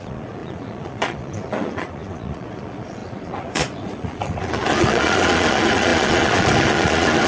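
Acme 565 oscillating-hook domestic sewing machine: a few light clicks and one sharp click about three and a half seconds in as the fabric is set under the needle, then the machine runs steadily, stitching for about three seconds, and stops near the end.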